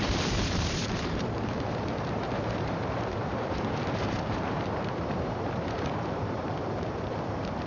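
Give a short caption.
Wind rushing over the microphone of a phone held on a moving motorcycle at highway speed, with the bike's running noise underneath.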